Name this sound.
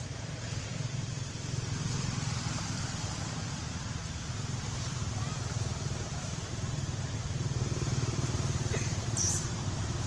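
rumble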